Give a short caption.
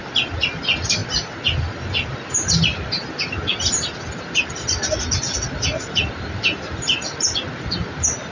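Small birds chirping.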